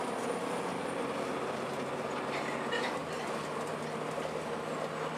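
Cabin noise inside a moving 2002 Blue Bird CS transit bus: its Cummins ISC diesel engine running steadily under road noise, with the body and windows rattling and clicking.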